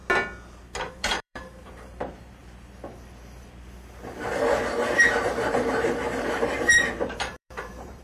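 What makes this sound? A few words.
spice mill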